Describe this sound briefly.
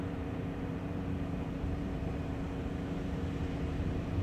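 Steamship Wilfred Sykes, a Great Lakes freighter, passing close by with a steady machinery hum made of several steady tones.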